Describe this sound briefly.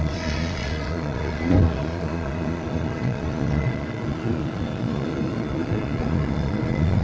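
Asphalt paver and the tipper truck feeding it, their diesel engines running steadily with a constant whine.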